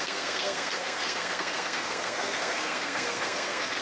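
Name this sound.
crowd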